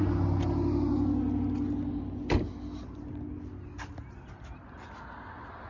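A steady low vehicle hum, like an engine idling, then a single loud thump about two seconds in, like a car door being shut. After a smaller click the hum fades away.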